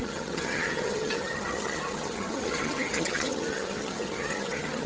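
Wet raw chicken pieces being handled in an aluminium bowl, with a few sharp knocks against the metal over a steady hiss.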